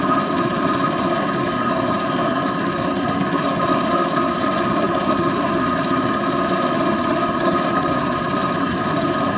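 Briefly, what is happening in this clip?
Common rail injector test bench running: its motor-driven high-pressure pump turns at 800 rpm, holding 1600 bar rail pressure while a Bosch 0445120227 injector is tested. It makes a steady, unchanging machine hum and whine with several held tones.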